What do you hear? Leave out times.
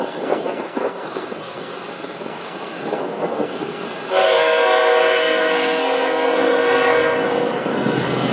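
CN freight train led by GE ES44AC locomotives sounding a multi-chime air horn in about four long blasts. The steady rumble and wheel clatter of the freight cars rolling past follow.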